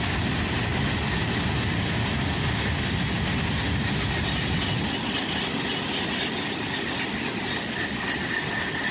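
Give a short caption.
Freight train cars rolling past.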